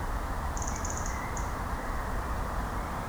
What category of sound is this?
Soundscapes > Nature